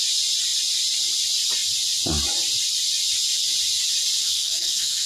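Steady, high-pitched chorus of rainforest insects, with one brief low sound a little over two seconds in.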